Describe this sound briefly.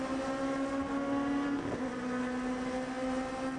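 Toyota Altis race car's four-cylinder engine, heard from inside the cockpit, pulling hard at full throttle from the race start, its pitch climbing through the gears with a brief drop at each upshift.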